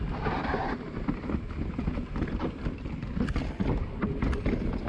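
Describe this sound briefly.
Downhill mountain bike riding a rough trail: a constant low rumble of tyres on dirt and rocks and of wind on the GoPro microphone, with many small knocks and rattles from the bike.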